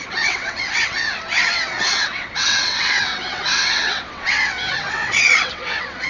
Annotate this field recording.
A quarrel of black-headed gulls (or something like that) among themselves and the croaking of frogs in a pond near the territory of the Suzdal Kremlin. Also, the voices of tourists passing by are heard on the recording. Recorded with Zoom H2n in 2ch surround mode